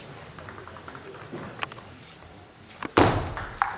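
Table tennis play: a few faint ball taps, then a loud thud about three seconds in as play starts, followed by a short ping of the celluloid ball.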